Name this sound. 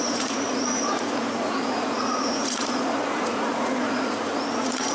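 songbird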